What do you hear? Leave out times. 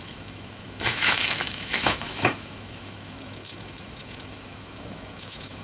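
Thin metal necklace chain jingling and clinking in short bursts as it is handled.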